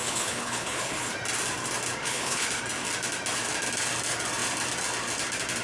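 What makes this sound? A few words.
angle grinder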